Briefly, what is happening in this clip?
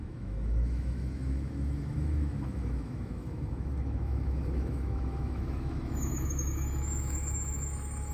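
Diesel single-decker buses running at a bus station.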